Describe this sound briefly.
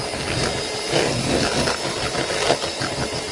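Scarlett electric hand mixer running steadily, with a thin high whine, its beaters whisking thick homemade mayonnaise in a plastic bowl.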